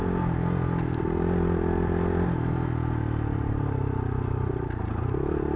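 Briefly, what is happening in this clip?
Mitt 278 125cc scrambler's single-cylinder engine, ridden off-road.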